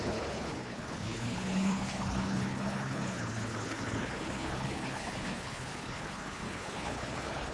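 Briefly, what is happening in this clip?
Road traffic.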